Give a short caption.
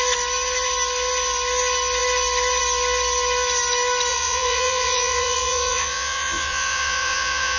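Handheld rotary tool with a grinding stone running at a steady high-pitched whine as it sharpens the cutters of a chainsaw chain. The whine shifts slightly in pitch and loudness a couple of times.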